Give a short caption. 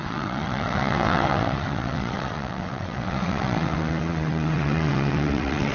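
Road traffic passing on a highway, a steady rumble of tyres and engines.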